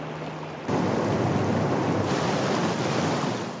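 Rushing river water, the Eagle River running high and fast with spring snowmelt over rocks. The rush is fainter at first, jumps louder about a second in, and fades out just before the end.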